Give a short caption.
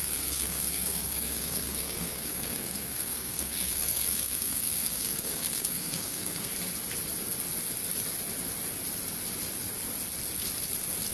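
Steady rain falling outside, heard through an open doorway as an even, constant hiss.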